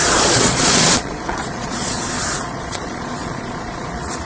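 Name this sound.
yarn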